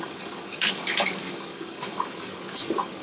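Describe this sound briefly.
Whole okra pods being set by hand into an aluminium pot of meat.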